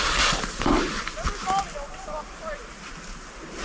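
A quiet stretch outdoors with no engine running: a few soft rustles and steps through dense young spruce in the first second, then several faint short chirps in the middle.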